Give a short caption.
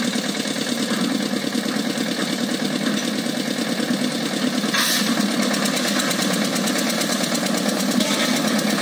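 Engine of a site concrete mixer with a hoist running steadily.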